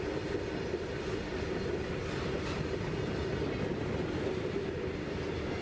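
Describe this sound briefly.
Loaded freight wagons rolling past close by.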